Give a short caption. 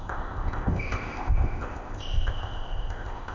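Scattered light clicks and pings of a table tennis ball bouncing as a player gets ready to serve, with a few short ringing tones.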